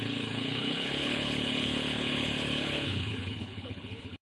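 Honda 125 motorcycle's single-cylinder four-stroke engine being tuned: it is revved up about a second in, held at higher revs, then drops back to idle just after three seconds. The sound cuts off abruptly near the end.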